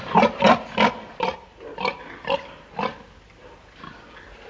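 Pig grunts: a quick run of about ten short oinks, loudest at first and fading over the last couple of seconds.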